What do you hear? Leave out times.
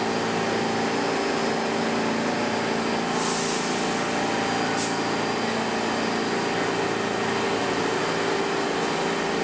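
R46 subway car standing in the station, its onboard equipment humming steadily in several held tones, with a few brief clicks.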